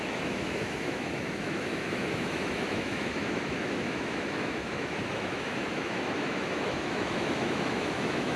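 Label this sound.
ocean waves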